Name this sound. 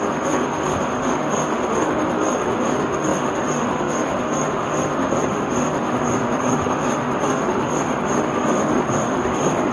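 room noise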